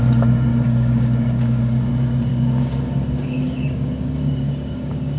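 Off-road 4x4's engine idling with a steady low hum, which stops abruptly near the end.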